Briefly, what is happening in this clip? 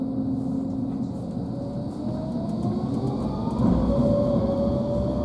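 Nottingham Express Transit tram running along the line: a steady motor hum.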